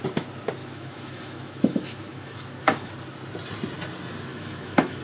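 Scattered sharp knocks and clicks, four or five in all, over a faint steady low hum.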